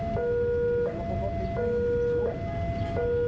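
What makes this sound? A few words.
crossing alarm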